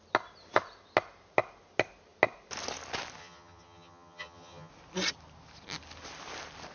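Six sharp knocks in a quick even series as a forged metal lantern-holder stake is driven into the ground, followed by a scraping rustle as the holder's upper rod is slid into the stake's tube socket, and a single clunk about four and a half seconds in.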